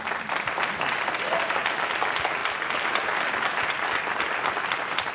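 An audience applauding, a steady dense clapping from many hands throughout.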